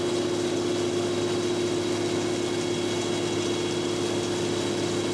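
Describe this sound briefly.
Pama horizontal boring and milling machine cutting a large metal workpiece under coolant spray: a steady machine hum with several held tones over an even hiss.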